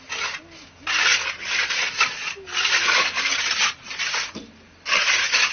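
Scraping strokes of a hand or small trowel being worked over wet sand-and-cement on a cave floor, smoothing it, in three spells of a second or more each. A faint voice murmurs briefly near the start.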